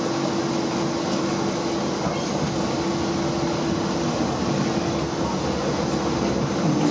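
Hong Kong light rail tram pulling away from a stop, heard from inside the car: a steady motor hum over continuous wheel-on-rail noise.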